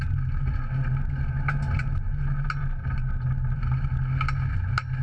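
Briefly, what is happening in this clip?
Subaru Impreza's 1.8-litre naturally aspirated flat-four engine, heard from inside the cabin, driven hard on a dirt stage; its pitch climbs and drops with throttle and gear changes. Scattered sharp clicks run through it.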